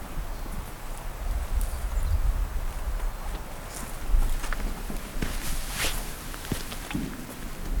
Soundscapes > Nature
Bears eating sedge meadow, Silver Salmon Creek
Coastal Brown Bears eating sedge meadow at Silver Salmon Creek, Alaska. You can hear humans walking around the tin trailers and ATVs
Alaska, Meadow, Bears, Eating